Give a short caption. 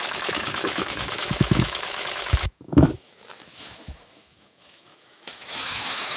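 Battery-powered Thomas & Friends toy train motors running on plastic track: a steady high whirring hiss with a fast fine rattle.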